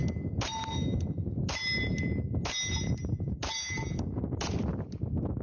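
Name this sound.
pistol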